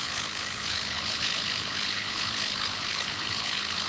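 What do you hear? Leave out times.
Small model steam engines of toy steam-powered vehicles running, with a steady rasping hiss of escaping steam that continues without a break.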